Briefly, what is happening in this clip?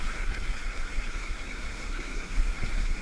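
Rough ocean surf washing up the beach, with wind rumbling on the microphone.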